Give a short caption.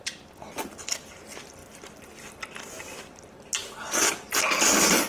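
A few soft clicks.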